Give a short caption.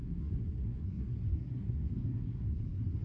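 Steady low rumble of a jet airliner's cabin noise, heard from inside the cabin on the descent to landing.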